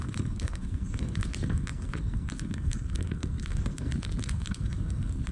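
Campfire of split firewood logs crackling, with many sharp irregular pops over a steady low rumble.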